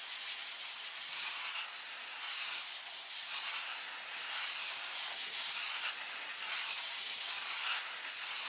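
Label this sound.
welder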